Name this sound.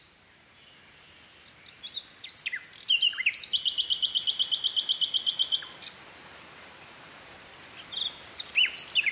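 birds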